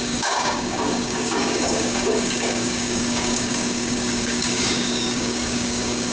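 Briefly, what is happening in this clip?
A man drinking from an aluminium can of flavoured malt beverage.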